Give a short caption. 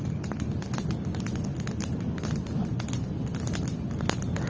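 Wood campfire crackling: dense, irregular sharp pops and snaps from the burning logs over a steady low rush.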